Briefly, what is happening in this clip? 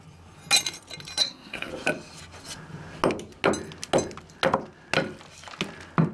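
Hand hammer chipping away at the concrete edge of a window opening: many sharp, clinking blows.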